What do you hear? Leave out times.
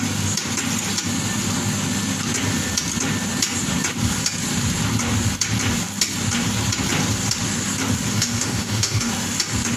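Bamboo skewer shaving machine running with bamboo strips feeding through its rollers and cutters: a steady crackling scrape full of small clicks over a constant machine hum.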